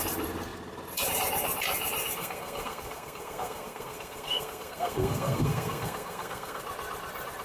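Honda Shine SP 125 BS6 electric fuel pump running faintly and steadily, pushing fuel out of the disconnected pump outlet into a plastic bottle; the sound gets a little louder about half a second in, and a few low knocks come near the middle. The liquid being pumped is petrol contaminated with water, the cause of the bike's no-start.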